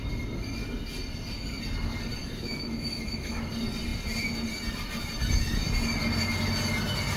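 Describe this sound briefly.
A small switcher locomotive moves an EF81 electric locomotive through a rail yard. There is a low steady engine drone and high-pitched wheel squeal on the rails, growing louder as they approach, with a few clanks along the way.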